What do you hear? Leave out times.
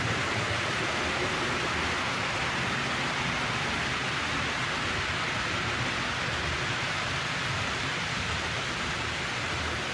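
HO-scale model trains running on the layout.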